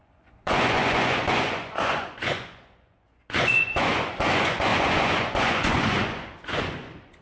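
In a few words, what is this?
shotgun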